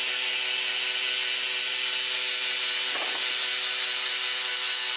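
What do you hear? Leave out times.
Petrol engine of a portable bandsaw sawmill running steadily as the blade cuts through a log.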